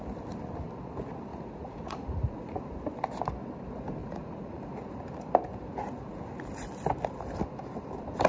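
Toy packaging being forced open by hand: scattered sharp clicks, scrapes and crackles of card and plastic over a steady low rustle.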